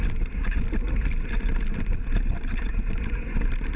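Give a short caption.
Downhill mountain bike ridden fast on a dirt trail, heard from a GoPro on the bike or rider: wind rushing over the microphone and tyre noise, with many small clicks and rattles from the chain and frame.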